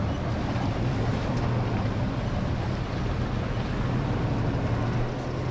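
A vehicle engine running steadily, under a dense rushing noise of wind on an unshielded microphone.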